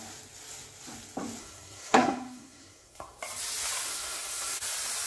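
Spatula stirring grated hill gooseberry frying in oil in a non-stick kadai, with two sharp knocks of the spatula against the pan, the second the loudest and ringing briefly. Past the middle a steady, louder sizzling hiss sets in.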